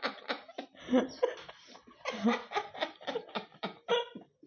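A woman laughing in a long run of quick pulses, with short breaks, stopping just before the end.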